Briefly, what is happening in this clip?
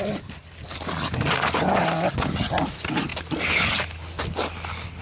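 Dogs growling and vocalising in short bursts as two dogs play roughly over a ball.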